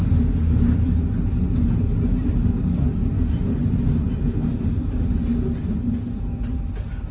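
Paris Métro Line 5 train running between stations, heard from inside the carriage: a steady, loud low rumble of wheels and running gear on the track, easing slightly near the end.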